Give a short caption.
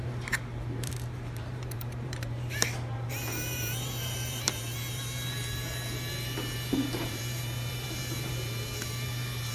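Small electric precision screwdriver with a pentalobe bit running, backing screws out of a drone gimbal's metal plate.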